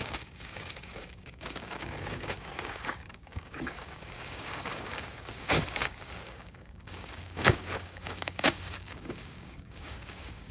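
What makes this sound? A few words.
plastic bag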